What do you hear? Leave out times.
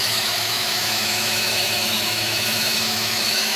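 Electric angle grinder with a sanding disc running steadily while it sands a wooden board, its motor whine wavering slightly in pitch as the disc is pressed and swept across the wood.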